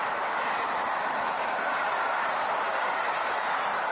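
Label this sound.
steam train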